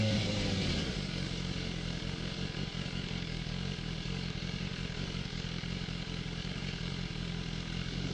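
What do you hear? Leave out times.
BMW S1000XR inline-four engine running.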